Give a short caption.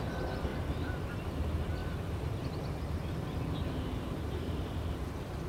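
Waterfowl honking now and then over a steady low rumble, with a few faint high chirps.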